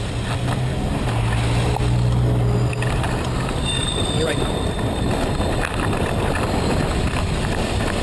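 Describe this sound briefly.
Wind rushing over the microphone of a camera on a moving bicycle, mixed with road and tyre noise and passing city traffic.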